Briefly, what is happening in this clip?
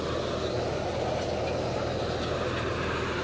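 John Deere 5310 tractor's three-cylinder diesel engine running steadily under load, driving a PTO maize thresher as it shells corn: a loud, continuous mechanical drone and hiss.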